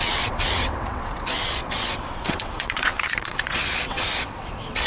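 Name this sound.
spray can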